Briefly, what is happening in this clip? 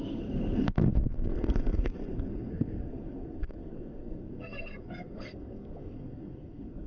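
Sea surf and water sloshing around a handheld camera at the waterline, a steady low rumbling wash with wind buffeting the microphone. A few sudden loud splashes break through.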